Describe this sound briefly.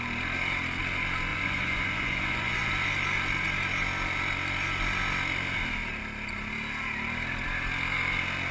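ATV engine running under load as the quad climbs a rocky trail, its revs dipping and picking back up several times.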